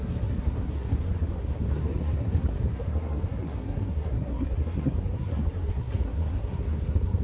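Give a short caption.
Steady low rumble of wind buffeting the microphone aboard a moving boat, with the boat's engine running underneath. No gull calls stand out.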